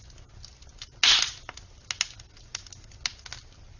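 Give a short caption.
Wood logs burning in an open fireplace, crackling with scattered small snaps and a few sharp pops.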